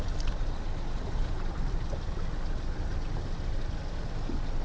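Steady low wind rumble on a head-mounted camera's microphone, with water moving around a small boat.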